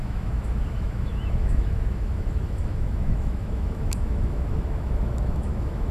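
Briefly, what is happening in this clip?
Outdoor ambience: a steady low rumble.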